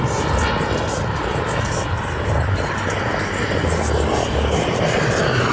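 Twin model jet turbines of a 1/4-scale YAK-130 RC jet, a distant whine that grows steadily louder over the last couple of seconds as the jet approaches.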